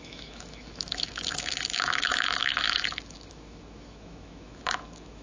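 Hot water being poured into a small glass bowl: a splashing trickle that builds over about three seconds and then stops. A single light knock follows about four and a half seconds in.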